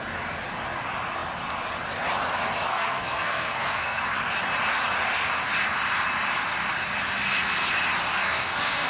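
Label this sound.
jet airliner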